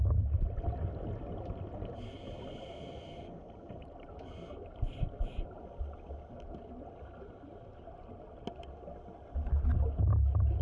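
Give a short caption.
Scuba regulator breathing heard underwater through the camera housing.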